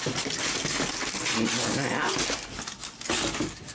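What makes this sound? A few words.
aluminium foil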